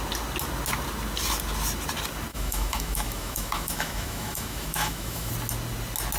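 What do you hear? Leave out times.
Side buttons of a Corsair Harpoon RGB Wireless mouse being pressed by hand: a scatter of faint, sharp plastic clicks among quiet handling noise.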